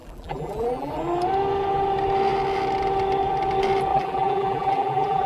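Electric drive motor of a solar kayak, fed directly from the solar panels through a cordless-drill trigger used as a PWM speed control, starting up about half a second in: its whine rises in pitch for about a second, then holds a steady pitch.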